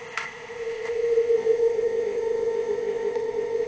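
Steady telephone line tone from the studio's call-in phone line, a single pitch with a faint higher overtone. It grows in about half a second in and then holds steady: the sound of a faulty or dropped caller's line.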